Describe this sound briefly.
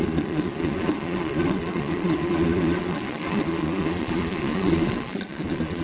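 A motor vehicle running: steady engine and road noise with no breaks.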